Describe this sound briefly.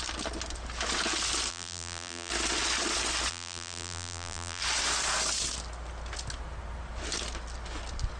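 Small river pebbles pouring out of a plastic crate and clattering onto a heap of gravel, in three long pours.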